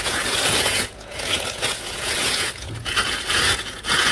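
Clear plastic packaging bag crinkling and rustling as a wrapped black part is handled and pulled out of it, in spells with short pauses.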